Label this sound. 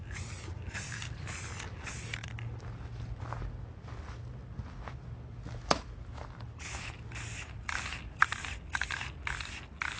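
spray can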